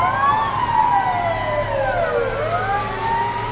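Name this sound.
siren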